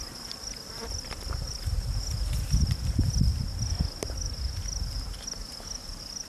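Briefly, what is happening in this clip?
Steady high-pitched drone of insects.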